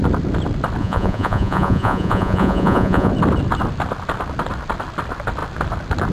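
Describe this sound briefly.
Hooves of a gaited horse striking a dirt track in a quick, even run of hoofbeats, over a low rumble.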